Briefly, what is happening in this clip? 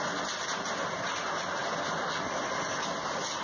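Pressure washer running steadily: the hiss of its high-pressure water jet spraying onto a motorcycle, over the hum of its pump motor.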